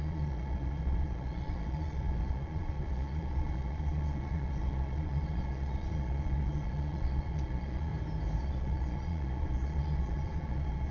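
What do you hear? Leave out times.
Ferry's engine running steadily under way: a deep drone with a steady whine above it, over the rush of water along the hull.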